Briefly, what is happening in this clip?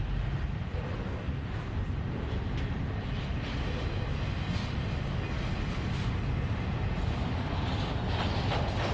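Double-stack intermodal freight train's container well cars rolling past at speed: a steady rumble and clatter of steel wheels on the rails.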